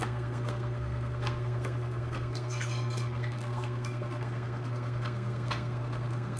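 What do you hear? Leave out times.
Close-up eating sounds: chewing raw cabbage and green onion, with short clicks and clinks of a spoon against a ceramic bowl, over a steady low hum.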